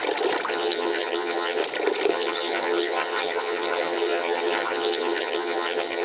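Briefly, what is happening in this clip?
Garden water fountain running: water pouring steadily from a jug spout and splashing into the milk can and basin below, a constant, unbroken trickle and splash.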